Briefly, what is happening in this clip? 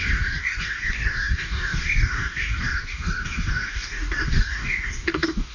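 A brush rubbing and scraping red paint onto a rough cement surface, with scattered clicks and taps.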